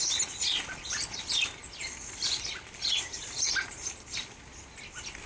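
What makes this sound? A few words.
bird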